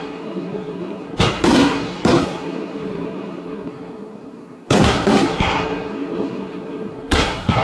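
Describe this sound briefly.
Fireworks display.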